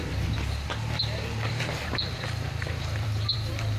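Outdoor ambience in a lull: a steady low hum with three short, high chirps about a second apart.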